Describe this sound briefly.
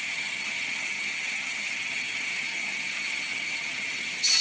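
Circular table saw ripping thin hardwood strips.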